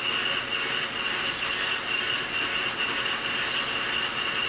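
A hand file stroked across the chrome-plated journal of a steel shaft turning in a lathe, bringing the journal down to size: two rasping strokes about two seconds apart, over the running lathe's steady high whine.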